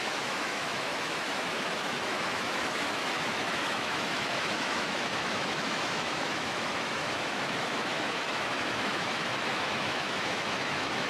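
Small waves washing in over shallow water and wet sand at the shoreline: a steady rushing hiss that swells a little about halfway through.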